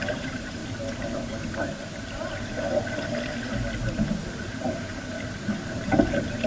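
Water splashing and gurgling along the hull of a Catalina 22 sailboat under way, with a faint steady hum underneath.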